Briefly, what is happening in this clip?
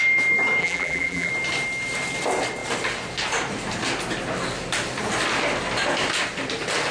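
Papers and envelopes being handled on a meeting table: rustling, shuffling and knocks, with low indistinct talk around the room.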